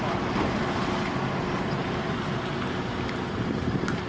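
Steady engine and road noise heard from inside a moving car, with a faint constant hum.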